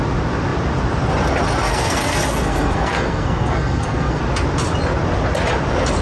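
Motorised target carrier running along its overhead track, sending a paper target downrange: a steady mechanical rumble with a few faint clicks.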